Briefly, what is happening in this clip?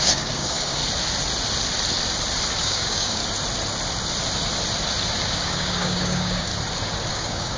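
Steady hiss of rain falling on wet pavement and standing water.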